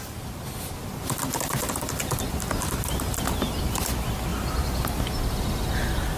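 An irregular run of sharp clicks over a faint steady low hum, bunched between about one and a half and four seconds in, with one last click a second later.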